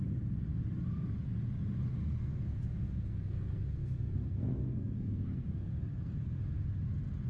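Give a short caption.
Motorcycle engine running at low speed, a loud steady low rumble echoing in the enclosed vehicle deck of a ferry.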